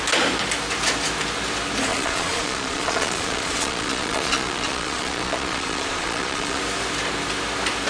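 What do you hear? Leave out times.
Scattered clicks and knocks from motorcycle plastic trim and hand tools being handled.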